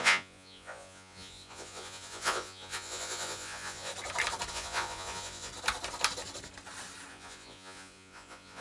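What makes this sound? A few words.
leather rubbing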